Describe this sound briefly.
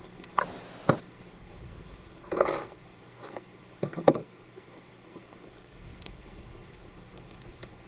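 Scattered clicks and knocks of a multi-tool's knife blade tapping and cutting peeled shrimp against a cutting board.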